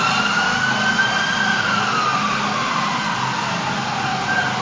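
A siren wailing: one slow rise in pitch, then a long fall, over a steady low rumble.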